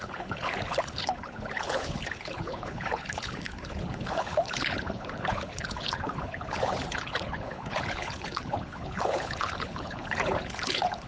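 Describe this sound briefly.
Sea kayak paddle dipping into the water in repeated strokes, with splashing and water trickling and dripping off the blades.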